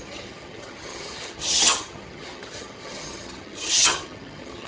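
Karate gi swishing with each low block: two rising swishes about two seconds apart, each cut off sharply as the block ends.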